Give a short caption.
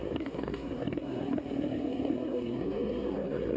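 Dirt bike engine revving up and down over and over as the bike is ridden hard along a tight, winding single track, with scattered knocks and clatter from the bike over the bumps.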